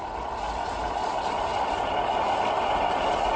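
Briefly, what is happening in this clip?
Electric motor and geartrain of a 1/10-scale RC crawler whining steadily as it drives over mud and dry leaves, growing louder as it comes closer.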